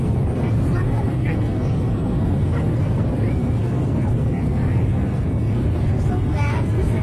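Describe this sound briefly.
Steady, loud wind rumble on the microphone at the seashore, with the wash of the sea and faint, scattered far-off voices.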